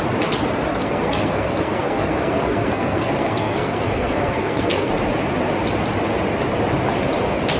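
Steady light rain, with scattered drops landing close by as sharp ticks.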